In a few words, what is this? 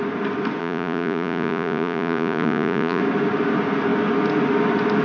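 machine hum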